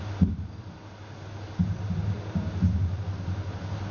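Handheld microphone being handled, giving a low rumble and a few dull thumps over a steady low hum through the sound system.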